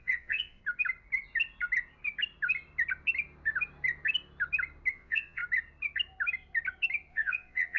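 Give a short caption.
Yellow-vented bulbul (trucukan) singing non-stop.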